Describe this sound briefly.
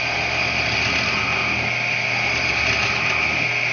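Bench spindle moulder (tupi) running with a drill chuck and bit, boring and cutting a mortise into a wooden rail: a steady high-pitched motor whine with the bit cutting the wood.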